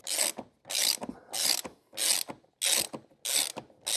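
Ratchet socket wrench clicking in repeated strokes, a short burst of clicks about every half-second, as a 19 mm self-locking nylon nut is run down onto a quad bike's front wheel axle.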